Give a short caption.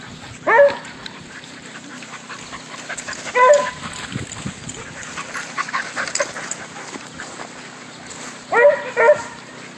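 Small dog barking: short, high yaps, singly and in quick pairs, about eight in all.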